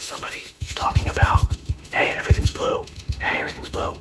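Close-up whispering mixed with a blue mesh sponge being handled right at the microphone; a run of soft low thumps comes about a second in as the sponge is pressed and rubbed.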